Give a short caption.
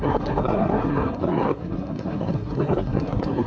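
Horse-drawn training cart moving at speed: wind buffeting the microphone over the rattle and knocking of the cart and the horse's hooves on a dirt track.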